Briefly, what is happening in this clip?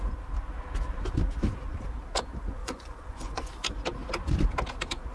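Small metal spanner clicking and clinking as it works the mounting nuts of a Weber carburettor, in scattered irregular clicks.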